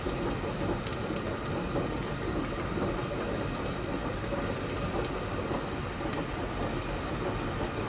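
Chopped red onion frying in hot oil in a pot: a steady sizzling hiss with faint crackles.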